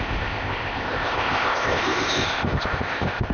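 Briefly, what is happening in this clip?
Tezgam Express passenger train running, heard from inside a carriage.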